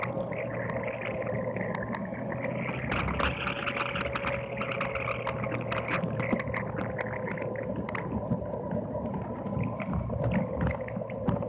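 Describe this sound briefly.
On board an Electrathon electric race car: a steady whine from the electric motor drive that sags and rises slightly with speed. Under it runs a hiss of tyres and road noise on a wet track, with frequent sharp clicks and rattles from the lightweight chassis.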